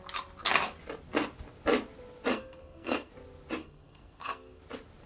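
Crunchy sweet butter cornbread croutons being chewed: a steady run of about nine crunches, roughly one every two-thirds of a second, growing a little fainter toward the end.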